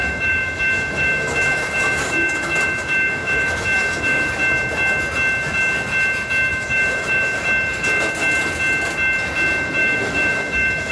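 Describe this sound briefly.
Freight train boxcars rolling past at close range.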